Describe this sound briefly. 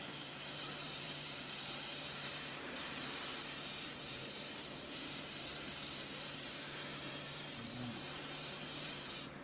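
Airbrush spraying paint.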